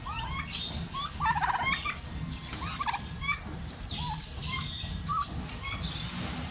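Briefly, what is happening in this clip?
Domestic turkeys calling during mating: many short, rising chirps and yelps, repeated throughout, over a low steady rumble.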